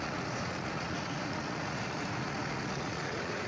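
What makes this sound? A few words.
engine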